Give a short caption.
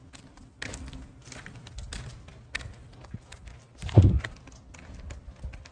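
Footsteps of people walking.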